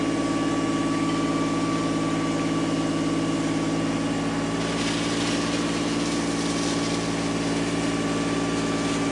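Fire engine's engine running at a steady speed, driving the pump that feeds water pressure to the hose, with a steady whine above its hum.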